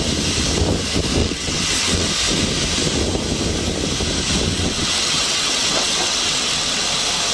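Diesel train noise at a station as a KiHa 40 diesel railcar comes in past a standing train of oil tank wagons: a steady roar with a deep rumble that drops away about four and a half seconds in, leaving a steady hiss.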